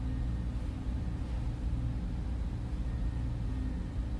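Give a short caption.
A steady, deep rumbling drone of server-room ambience.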